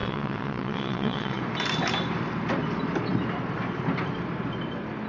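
JCB backhoe loader's diesel engine running steadily, with a sharp clatter about one and a half seconds in and a few more knocks after as the backhoe arm works among the broken brick and tile rubble.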